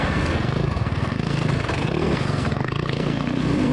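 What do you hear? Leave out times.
Off-road dirt bike engine ridden on a bumpy forest trail, its pitch rising and falling as the throttle opens and closes, with rattling of the bike over the rough ground.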